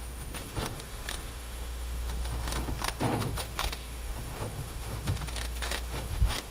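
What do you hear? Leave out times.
Young rabbits rustling and nibbling fresh greens and shuffling about the hutch, heard as scattered small clicks and taps with soft rustling.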